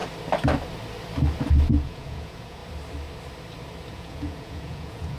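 A few dull knocks and thumps as an aluminium microphone boom arm is handled and fitted to its desk mount, the loudest pair about one and a half seconds in.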